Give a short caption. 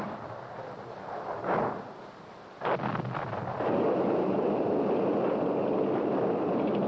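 Battle sounds of gunfire and artillery: a few sharp bangs.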